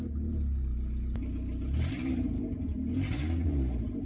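Car engine, just started, running very loud with its exhaust open, revved up briefly about three times. Its catalytic converter has been cut out of the exhaust with an angle grinder and stolen, so it runs without it.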